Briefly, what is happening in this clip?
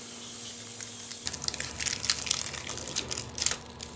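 Clear plastic film crinkling and crackling in many sharp bursts as thin chocolate decorations are peeled off it, over a steady low hum.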